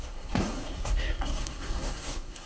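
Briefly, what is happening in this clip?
Knocks, thumps and scuffs of people climbing out through a window frame and stepping down outside, with footsteps and a few low voices.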